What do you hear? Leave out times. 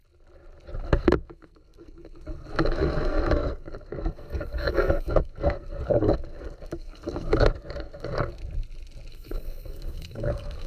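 Underwater sound through a camera housing: faint hiss and ticking.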